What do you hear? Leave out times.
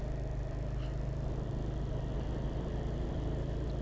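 Motorcycle engine running at a steady speed while riding, a constant low drone with no change in pitch.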